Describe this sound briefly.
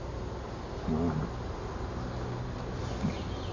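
Honeybees humming steadily around an open hive as its frames are worked.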